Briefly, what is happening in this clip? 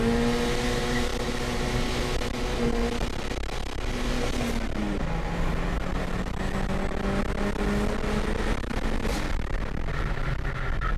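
Toyota 3S-GTE turbocharged 2.0-litre four-cylinder, heard from inside the cabin, pulling hard under acceleration.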